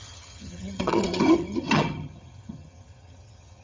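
Metal cookware clatter: a lid handled on a kadai, ending in one sharp clank about two seconds in. The masala in the pan is on a low flame.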